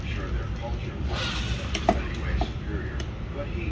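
Indistinct voices murmuring in a room over a steady low hum, with a brief hiss about one and a half seconds in and two sharp clicks, the louder one just after two seconds.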